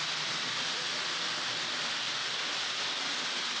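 Tri-ang R.350 Mallard 00 gauge model locomotive and its coaches running round the layout under power: a steady running noise of the electric motor and wheels on the track.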